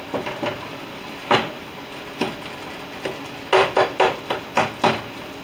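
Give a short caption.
Sharp metal clinks of a utensil against a frying pan while food fries on the stove.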